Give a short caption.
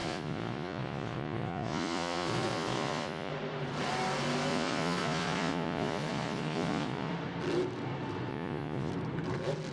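Over Bored monster truck's supercharged V8 engine running loud, revving up and down as the truck drives.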